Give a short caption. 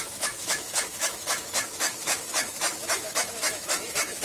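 Flywheel chaff cutter chopping dry straw for cattle fodder.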